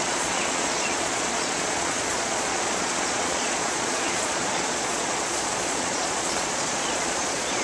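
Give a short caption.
Fast-flowing floodwater rushing and churning through a residential street: a steady, unbroken rushing noise.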